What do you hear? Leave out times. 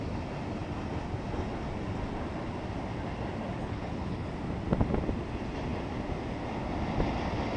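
Freight cars of a CSX intermodal train rolling past, a steady noise of steel wheels on rail.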